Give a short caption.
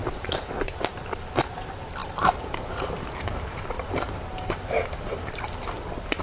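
Close-up chewing and biting of spicy crispy fried chicken and noodles eaten by hand.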